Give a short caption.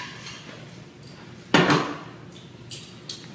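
Sharp metallic clanks, each with a short ring.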